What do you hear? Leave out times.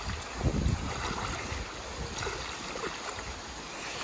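Water splashing and sloshing around a man wading waist-deep while handling a cast net, with wind gusting on the microphone.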